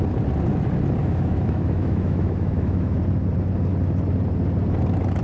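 Harley-Davidson Street Glide's V-twin engine running steadily at cruising speed, mixed with wind and road noise.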